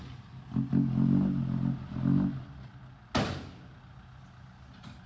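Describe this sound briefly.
Hino J07C straight-six diesel of a dump truck idling and revving hard in repeated bursts. Several sharp knocks come in the quieter stretch between the revs.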